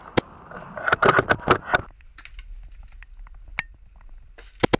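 Airsoft gunfire: a sharp shot from a Novritsch SSG24 bolt-action sniper rifle right at the start, a flurry of quick cracks and clicks about one to two seconds in, then two quick pistol shots near the end.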